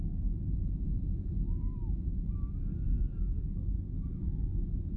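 Steady low rumble of an airliner cabin during landing: engine and airflow noise heard from a window seat.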